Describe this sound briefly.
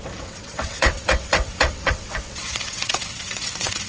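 Eggs frying in a pan with a light sizzle.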